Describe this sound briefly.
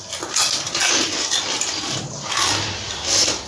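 Irregular eating and handling noises from people eating panipuri: short rustles and crunches with light clinks of steel plates.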